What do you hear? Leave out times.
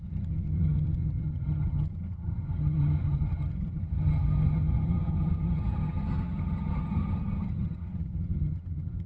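Lotus Exige S's supercharged four-cylinder engine driven hard on a race track.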